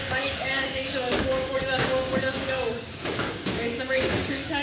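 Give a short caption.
Electric Traxxas Slash short-course RC trucks racing on a carpet track: motors whining and tyres squealing.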